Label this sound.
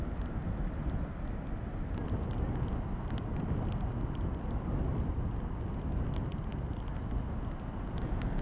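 ocean surf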